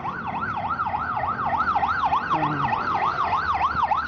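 A loud siren in fast yelp mode, its pitch sweeping up and down about four to five times a second.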